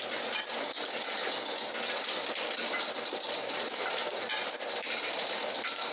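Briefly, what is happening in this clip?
Cashew-shelling machine running, its spring-loaded cutter blades on chain-driven rollers splitting raw cashew shells in a steady, dense clatter of rapid clicks and knocks.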